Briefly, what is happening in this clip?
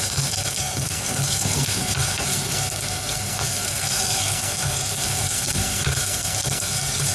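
Sliced onions sizzling as they fry in hot oil in a frying pan, stirred with a wooden spatula that now and then knocks against the pan.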